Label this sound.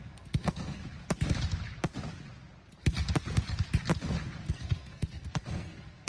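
fireworks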